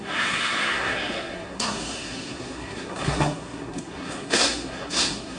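Hissing breaths drawn through the teeth as the heat of extremely spicy noodles burns the mouth, then two short, sharp breaths about four and a half and five seconds in.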